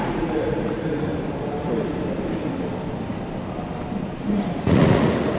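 Low murmur of onlookers' voices in a gym, with one short, loud thud-like burst about four and a half seconds in.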